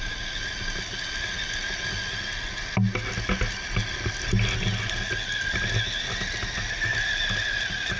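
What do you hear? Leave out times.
Radio-control Tamiya CC01 truck on rubber tracks driving over a dirt trail, its electric motor and gears whining steadily, the pitch drifting a little with speed.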